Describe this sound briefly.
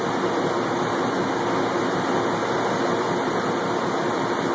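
Laser engraving machine running as it burns a logo into a wooden barrel head: a steady rushing air noise from its exhaust and air-assist blowers, with no breaks.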